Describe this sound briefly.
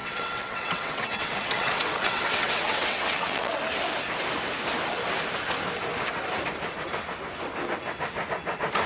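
Steam locomotive running, with a steady rhythmic beat and rail clatter.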